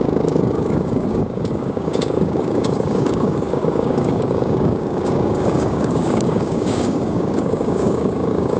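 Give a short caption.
Fishing boat's engine running steadily, a constant low drone.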